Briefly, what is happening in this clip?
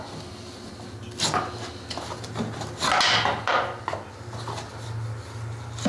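Plastic slide strips, cut from restaurant cutting board, being knocked and pushed by hand into the steel side guides of a forge press, giving irregular knocks and clatters.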